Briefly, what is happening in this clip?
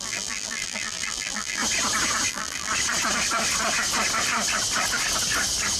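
Ducks softly calling and shuffling about, over a constant high-pitched hiss.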